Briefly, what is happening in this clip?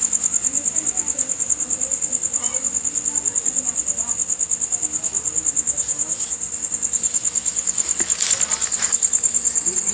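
A cricket chirping.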